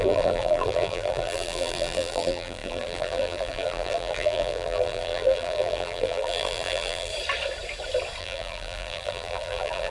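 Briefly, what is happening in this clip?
Scuba breathing heard underwater.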